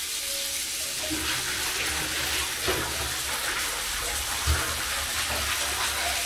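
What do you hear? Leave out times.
Water running steadily into a bathtub from a handheld shower head as the tub fills.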